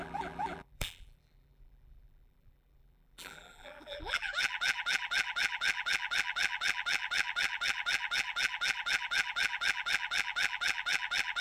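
Loud looped audio played over the recording: one short sound repeated rapidly, about five times a second. A sharp click just over half a second in breaks it, followed by a quieter stretch of a few seconds before the rapid repeats return louder.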